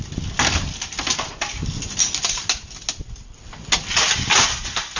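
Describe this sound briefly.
Irregular clicks and knocks of window installation handwork, an old window frame being removed and a new vinyl window being fitted in its opening.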